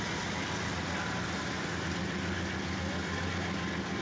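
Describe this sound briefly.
Diesel locomotive pushing a passenger train away from the platform, its engine running under power with a steady low drone.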